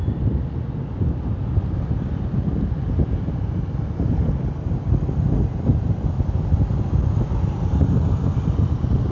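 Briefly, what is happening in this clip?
Wind buffeting the microphone over the low drone of road and engine noise while riding through light street traffic, with a few louder swells as nearby vehicles pass.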